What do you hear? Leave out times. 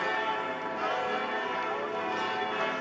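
Church bells pealing, several bells ringing together in a continuous full peal of overlapping tones.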